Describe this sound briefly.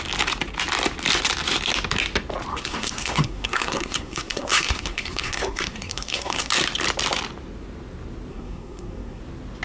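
Plastic foil wrappers of 2020 Panini Mosaic football card cello packs being torn open and crinkled by hand.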